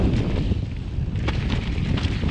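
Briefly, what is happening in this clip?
Wind buffeting the chest-mounted GoPro's microphone as a mountain bike rolls fast down a dirt trail, with steady tyre rumble and frequent small clicks and rattles from the bike.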